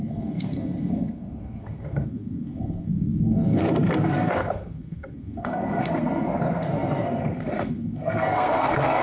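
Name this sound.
RC truck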